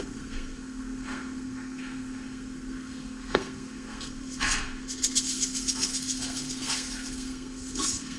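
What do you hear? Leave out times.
Stovetop cooking: a utensil clicking and scraping against a pan in scattered strokes.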